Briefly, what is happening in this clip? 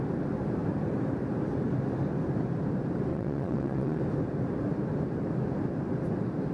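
Steady cabin noise of a Boeing 737-300 climbing after takeoff: its CFM56-3 turbofan engines and the rush of air past the fuselage, an even low drone with a faint steady hum.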